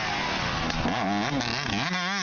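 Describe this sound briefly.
Yamaha YZ125 two-stroke dirt bike engine, fitted with a new exhaust, revving hard and falling off again and again as it is ridden, its pitch climbing and dropping with throttle and gear changes.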